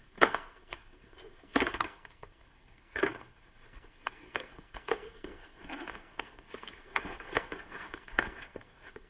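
Handling noise from gloved hands working the face shield onto an HJC i90 helmet: scattered plastic clicks and taps, about one every second or so, with rubbing and scraping in between.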